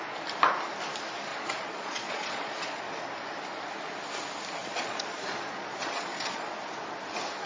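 A plastic tub handled and tipped over a paper funnel while powder is poured, giving scattered small plastic knocks and clicks, with a clearer knock about half a second in, over a steady hiss.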